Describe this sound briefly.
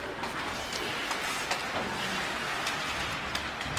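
Ice hockey play: skate blades scraping across the ice, with frequent sharp clacks of sticks and puck.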